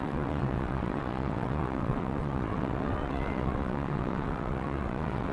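Steady low rumbling outdoor background noise, with no single distinct sound standing out.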